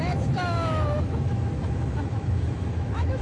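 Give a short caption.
RER A double-deck electric train pulling into an underground station: a loud rumble that drops in pitch as it slows.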